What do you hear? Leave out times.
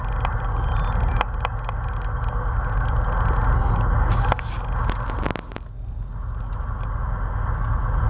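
Steady motor-vehicle road noise.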